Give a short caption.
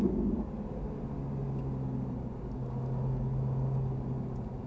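Ferrari 458 Italia's 4.5-litre V8 heard from inside the cabin on track.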